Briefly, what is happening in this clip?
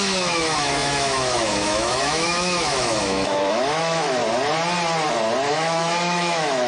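Chainsaw cutting tree limbs.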